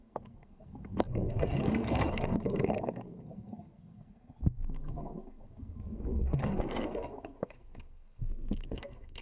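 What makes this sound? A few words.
scuba bubbles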